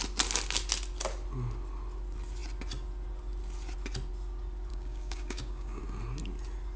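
A trading-card pack wrapper (a 2012-13 Panini Classic Signatures hockey pack) being torn open and crinkled for about two seconds. Then quieter handling of the cards, with a few light clicks.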